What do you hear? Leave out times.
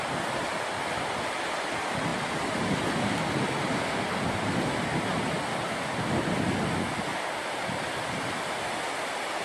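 Pacific Ocean surf washing steadily on a beach.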